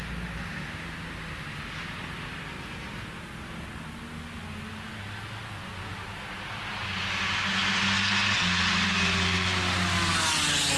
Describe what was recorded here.
Cock o' the North Road Races ... Oliver's Mount ... Ultra lightweight / Lightweight motorbike practice ...